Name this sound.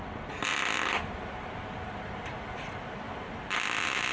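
welder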